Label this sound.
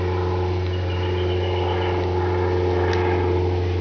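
motor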